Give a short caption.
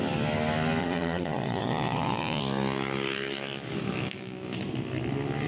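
Sport motorcycle accelerating hard past the roadside.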